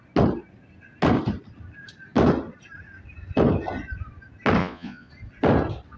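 Footsteps of a person walking over hard ground: a dull thud about once a second, seven in all.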